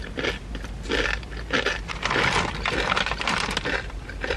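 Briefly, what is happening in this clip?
Garlic murukku, a hard, very crunchy rice-flour snack, being bitten and chewed.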